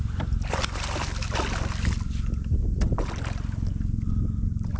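Steady wind rumble on the microphone, over water sloshing around a kayak, with several sharp knocks and splashes about a second apart in the first three seconds.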